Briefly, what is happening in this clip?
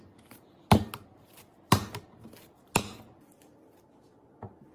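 Kitchen handling sounds while making bread dough.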